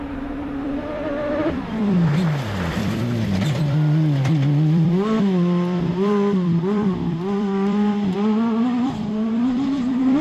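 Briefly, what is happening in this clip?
Suzuki Hayabusa-engined off-road rally car at full speed on a dirt stage, its engine revving up and down through gear changes.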